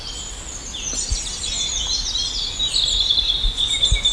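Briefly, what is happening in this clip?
Small woodland songbirds singing and calling in thin chirps and trills, one phrase after another, over a steady low rumble of wind.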